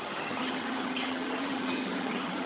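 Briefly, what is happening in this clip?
Steady, high-pitched insect chorus, a continuous shrill drone.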